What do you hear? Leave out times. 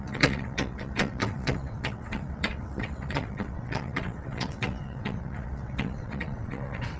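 Backyard hens calling softly.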